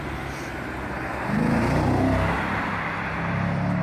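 Audi RS5 accelerating out of a roundabout: the engine note swells and rises about one and a half seconds in, eases, then pulls again near the end, over the hum of surrounding traffic.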